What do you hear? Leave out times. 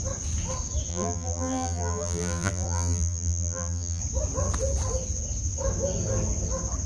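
Chickens clucking in the background, short repeated calls over a steady high-pitched whine and a low rumble.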